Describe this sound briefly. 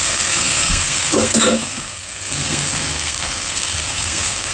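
Spring onions, spices and freshly added soy sauce sizzling in hot oil in a frying pan, a steady hiss.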